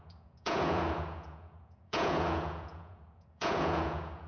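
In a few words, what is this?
pistol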